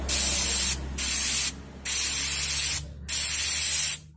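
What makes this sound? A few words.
spray gun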